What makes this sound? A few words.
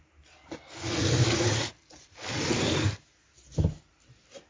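plate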